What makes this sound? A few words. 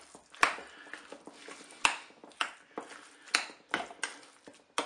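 spoon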